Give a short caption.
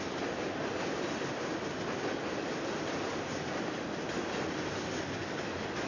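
Covered hopper cars of a freight train rolling past, their steel wheels on the rails making a steady noise.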